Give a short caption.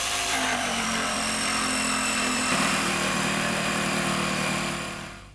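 Electric jigsaw running as its blade cuts through a kitchen worktop, the motor's pitch dipping and recovering under load.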